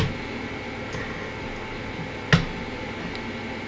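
Two sharp computer mouse clicks about two seconds apart, over a faint steady room hiss.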